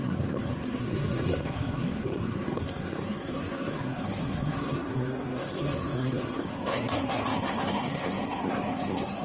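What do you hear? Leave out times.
Metal-workshop noise.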